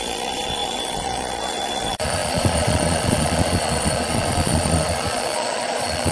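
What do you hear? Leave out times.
Airbot Supersonics Aura cordless stick vacuum running with a steady motor whine.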